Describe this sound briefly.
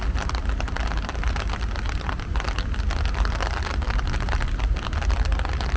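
Steady light rain pattering on wet pavement, with a constant low rumble underneath.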